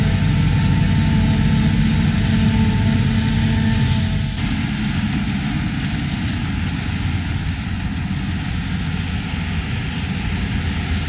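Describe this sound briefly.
Claas Jaguar 870 forage harvester running under load while chopping corn silage, heard close to the machine: a loud, steady engine and machinery sound with several held tones.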